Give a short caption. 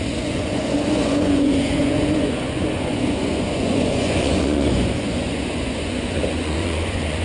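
Road traffic on a rain-wet road heard from a moving bicycle.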